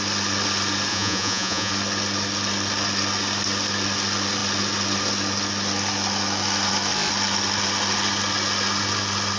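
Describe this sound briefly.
Electric juicer-style grinder running steadily, its motor humming without a break as it grinds roasted cacao nibs into liquid cocoa mass.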